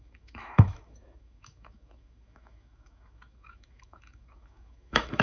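A drinking glass set down on a table with a single knock about half a second in, then crunchy chewing of a snack near the end.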